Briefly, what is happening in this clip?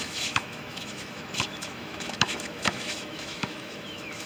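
A basketball dribbled on an outdoor asphalt court: single sharp bounces at uneven intervals, about six in all, with scuffing sneaker steps.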